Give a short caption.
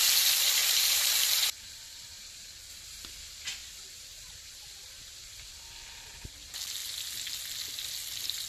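Pieces of shol (snakehead) fish sizzling as they fry in hot oil in a kadai. The sizzle steps sharply quieter and louder several times.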